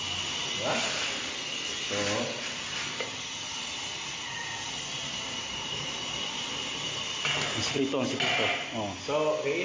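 Steady hiss of a portable gas stove burning under an aluminium pot of simmering chicken soup. Voices talk briefly a couple of times and again near the end.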